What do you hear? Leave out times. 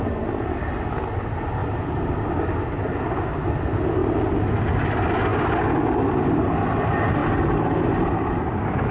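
Sikorsky S-64 Skycrane firefighting helicopter in flight, its main rotor and twin turbine engines giving a loud, steady rumble with a faint high turbine whine.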